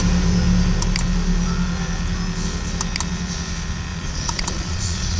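Computer mouse clicking several times, short sharp clicks mostly in close pairs, over a low steady hum.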